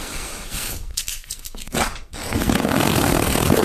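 Hands scraping and picking at plastic packing tape on a cardboard shipping box: a few sharp clicks in the first half, then a louder, steady rustling scrape over the cardboard in the second half.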